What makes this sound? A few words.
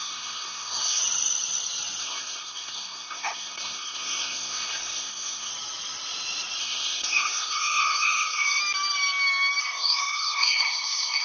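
band saw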